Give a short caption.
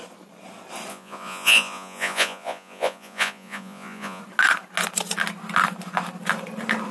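Slate bars being bitten and chewed close to a microphone: irregular sharp crunches and clicks, a few of them loud.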